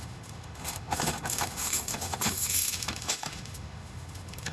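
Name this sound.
keys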